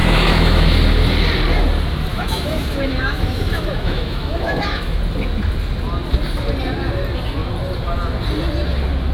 Zhongshan Rd., Hsiao Liouciou Island - Traditional Market
Traditional Market, Traffic Sound
Liuqiu Township, Pingtung County, Taiwan, 2 November 2014, 09:24